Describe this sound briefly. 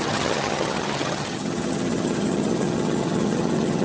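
Helicopter in flight, heard from on board: a steady noisy rush of rotor and engine.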